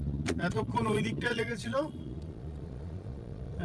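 A person's voice talking for about the first two seconds over the steady low hum of a car, heard from inside the cabin in traffic; after that the hum carries on alone.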